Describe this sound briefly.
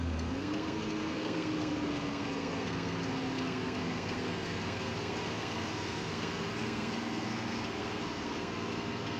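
Truck engine running under way, heard from inside the cab, with a steady drone and road noise.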